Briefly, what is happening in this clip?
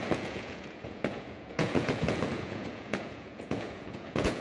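Many fireworks going off at once.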